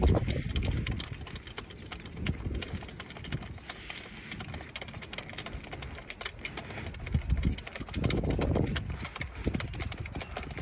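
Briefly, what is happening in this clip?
Metal hand tools clinking and clicking against the crankshaft pulley and its centre bolt as a pulley holding tool and socket are fitted and worked.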